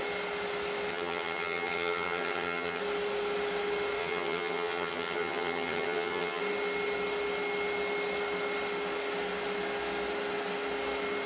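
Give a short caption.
CNC router's spindle router running with a steady whine over the rushing suction of the dust collector, as a flattening bit skims the MDF spoilboard.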